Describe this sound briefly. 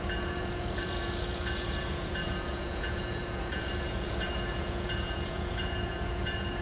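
BNSF freight train's diesel locomotives approaching.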